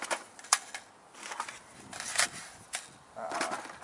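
Hard plastic and metal gun magazines clacking against each other and against a plastic storage bin as a hand rummages through it: sharp irregular clicks with rustling between them.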